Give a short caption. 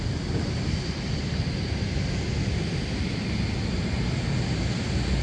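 Steady low rumble of airfield background noise with a faint, steady high-pitched whine, no distinct events.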